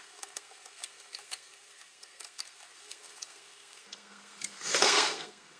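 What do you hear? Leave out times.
Small screwdriver working the screw terminals of a Bluetooth amplifier board while speaker wires are changed over: a run of light, rapid ticks and scrapes.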